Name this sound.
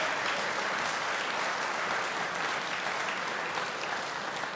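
audience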